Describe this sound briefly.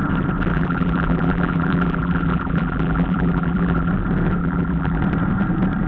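Loud, steady rush of wind over the camera microphone mixed with the roll of knobbly mountain-bike tyres on gritty tarmac during a fast downhill run.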